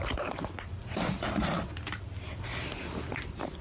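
Handling noises from plastic toys: several sharp clicks and short rustling scrapes about a half to one and a half seconds in, and another click near the end.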